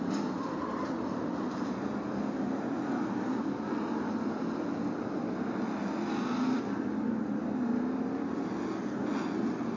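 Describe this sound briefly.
A pack of V8 stock car engines running hard around the track in a continuous, dense engine din.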